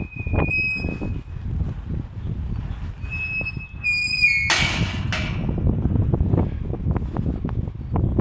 The sound of a squeaky gate (some wind sounds from 1/3 way through) ends with gate crashing closed